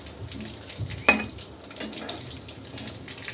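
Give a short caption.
Chicken pakoras deep-frying in hot oil in a steel kadai.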